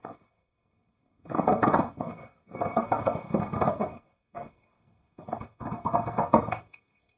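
Large tailoring shears cutting through blouse lining cloth on a wooden table, in two runs of snips with a couple of short ones between. A sharp knock near the end.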